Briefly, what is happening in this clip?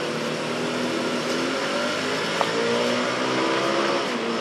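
A motorbike engine passing by.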